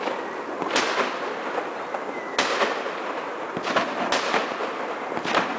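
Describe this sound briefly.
Many fireworks and firecrackers going off at once: a dense, unbroken crackle with frequent sharp bangs at irregular intervals.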